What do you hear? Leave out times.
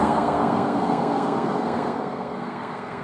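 Jet engines of an Airbus A330-300 (Rolls-Royce Trent 700s) as the airliner passes low overhead on final approach and lands, a loud roar with tones that slide down in pitch as it goes by.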